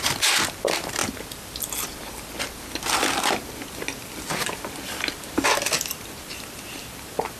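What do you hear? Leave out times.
Close-miked eating of fried chicken fingers and fries: crunchy bites and chewing, in irregular crunches.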